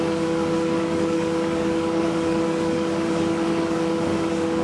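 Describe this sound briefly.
Railway recovery crane's engine and machinery running at a steady speed, a constant droning hum while it holds a lifted wheel bogie.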